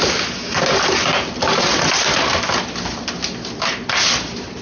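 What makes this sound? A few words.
foil pan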